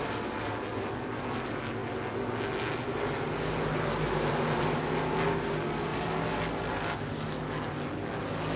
Hudson Speedway - Supermodified Feature Race
The feature race for the 18 SMAC 350 Supermodifieds. Since they have to be push started it takes awhile for the race to actually start.